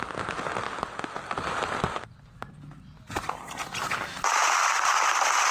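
Rain falling on plastic tarp sheeting, many sharp drop taps over a rain hiss, with abrupt cuts between shots. Near the end it turns to a louder, denser, steady downpour hiss.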